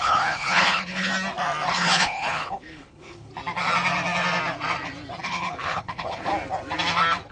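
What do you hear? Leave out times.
A flock of domestic African and Toulouse geese honking and calling over one another almost without pause.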